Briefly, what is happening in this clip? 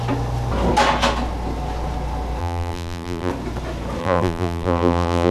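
Commercial kitchen clatter.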